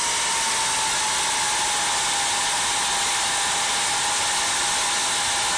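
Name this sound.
chainsaw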